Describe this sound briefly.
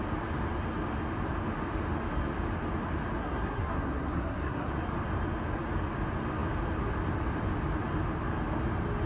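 Steady low rumble and hum inside the cabin of an Airbus A380 with Engine Alliance GP7200 engines, taxiing on the ground at low power, heard from a window seat on the upper deck.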